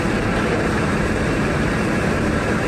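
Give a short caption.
Steady rumble and hiss of the AD60-class Beyer-Garratt steam locomotive 6029 rolling slowly into the platform, with no chuffing beat.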